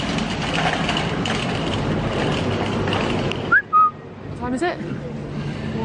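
A wire shopping trolley being wheeled along, its metal basket rattling, for about the first three and a half seconds. About four seconds in comes a short rising high-pitched note, and a voice is heard briefly after it.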